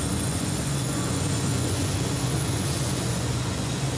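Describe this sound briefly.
Kansas City Southern and Union Pacific diesel-electric freight locomotives running across a steel truss bridge close by.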